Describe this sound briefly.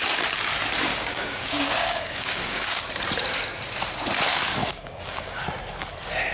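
Footsteps crunching through dry leaf litter and brushing through twigs and saplings, in irregular bursts.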